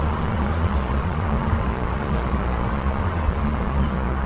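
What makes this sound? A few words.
traffic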